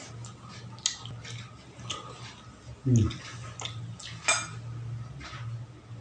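Mouth eating sounds: wet smacking and clicking of chewing, with a short low throat sound falling in pitch about two and a half seconds in and a sharper click a second or so later.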